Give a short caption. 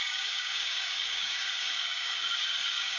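Scattered clicks and knocks of the saw being handled.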